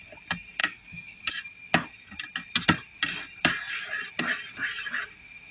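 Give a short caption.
Small metal wire-mesh strainer clinking and scraping against the side of an aluminium camping nesting pot as it stirs vegetables in boiling water: irregular sharp taps.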